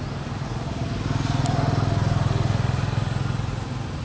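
Low engine drone of a passing motor vehicle, swelling to its loudest about two seconds in and then fading away.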